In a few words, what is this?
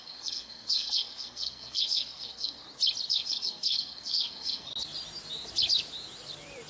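sparrow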